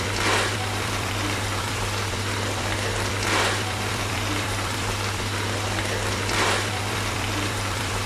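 Steady hiss of a potato, chicken and cabbage filling frying in a wok, over a low steady hum, with the hiss swelling briefly about every three seconds.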